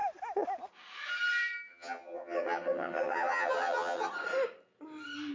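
A person laughing in quick rising-and-falling bursts, in two runs: a short one at the start and a longer one from about one and a half seconds in. A short steady low voiced sound follows near the end.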